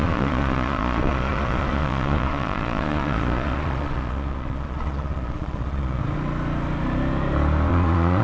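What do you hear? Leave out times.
Yamaha motorcycle engine running while riding, with wind noise over the microphone.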